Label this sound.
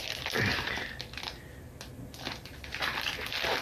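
plastic mailer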